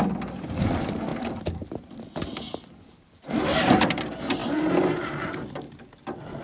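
Axial SCX10 II RC crawler's electric motor and geared drivetrain whirring as it climbs rocks, with scattered clicks; it stops briefly a little past the halfway point, then starts again louder.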